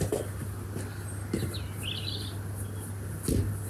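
Football being kicked: a light thud shortly in, a faint one about one and a half seconds in, and a sharp, loud kick about three and a half seconds in.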